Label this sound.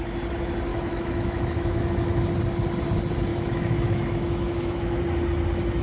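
charging station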